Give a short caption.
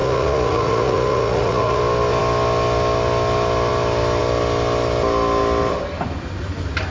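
Air compressor running at a steady pitch.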